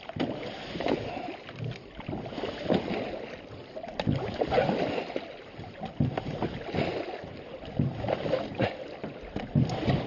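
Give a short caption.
Canoe paddle strokes in shallow creek water, with splashes and dull knocks.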